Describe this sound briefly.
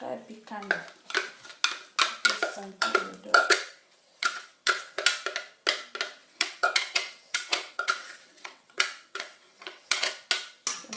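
A plastic spatula scraping and knocking against a plastic food-processor bowl and the rim of a saucepan while thick blended chili paste is emptied into the pan.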